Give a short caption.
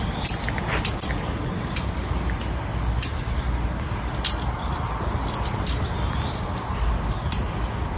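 Outdoor insect ambience: a steady high-pitched drone of insects.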